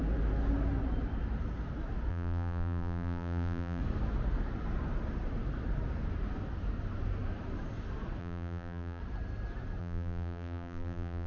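City street traffic noise, a steady mix of passing vehicles. A vehicle engine hums, rises slightly in pitch and fades about half a second in.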